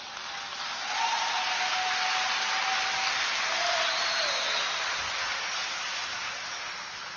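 Congregation applauding, swelling about half a second in and slowly fading away near the end.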